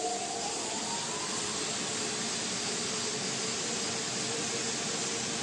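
Wide belt sander running with a steady hiss and a steady hum, while one of its motors spins up with a rising whine during the first couple of seconds.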